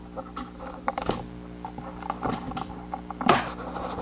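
Scattered light clicks and taps of handling, with one louder knock about three and a half seconds in, over a faint steady hum.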